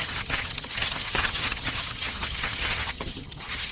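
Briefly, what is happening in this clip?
A sheet of many layers of dried paint being peeled slowly off plastic close to the microphone: a dense, unbroken run of small crackles and tearing, interrupted by a few short pauses.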